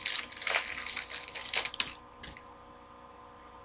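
Foil wrappers of Donruss Optic Football card packs crinkling and rustling as packs are handled and torn open, for about two seconds, then it goes much quieter.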